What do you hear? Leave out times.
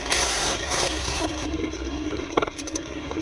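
Bench pillar drill running steadily.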